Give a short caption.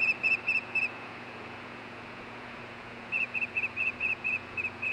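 Osprey calling.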